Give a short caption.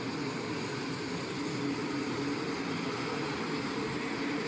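Freight train of open-top gondola wagons rolling past at close range: a steady, loud rumble of steel wheels on rail.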